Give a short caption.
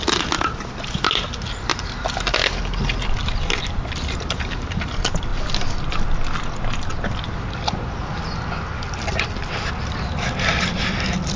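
Red Doberman eating raw ground beef and liver from a stainless steel bowl: wet, irregular chewing, biting and lapping.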